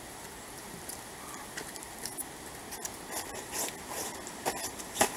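Rustling, footsteps and light knocks of a person moving about and handling a large fabric bag. They grow busier from about one and a half seconds in, and two sharp knocks near the end are the loudest sounds.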